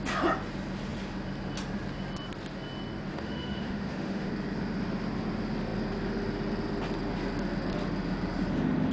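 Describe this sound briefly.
Passenger train interior noise: the rumble of the running train grows steadily louder.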